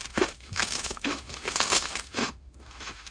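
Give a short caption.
Crunchy Play-Doh slime packed with bingsu beads and little geode-like add-ins being squished and kneaded by hand, giving a dense, irregular run of crackling crunches with a few short pauses.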